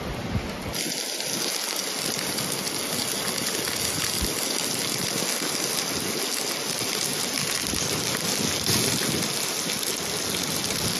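A shallow river babbling over stones: a steady rush of water with many small splashes and ticks through it. The sound changes abruptly about half a second in.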